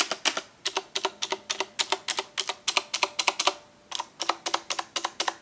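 Corsair K70 mechanical keyboard with Cherry MX Blue switches, its keys pressed again and again in quick runs of clicks, with a short pause a little before three and a half seconds in. Its Cherry-style stabilized keys are very loud but do not rattle.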